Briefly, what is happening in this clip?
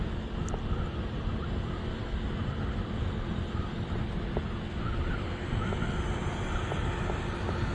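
Motor scooter riding in city traffic: its engine running and wind rushing past at a steady level, with other motorbikes around it.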